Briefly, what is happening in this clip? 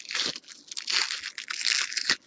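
Foil wrapper of a trading-card pack crinkling and tearing as it is ripped open by hand.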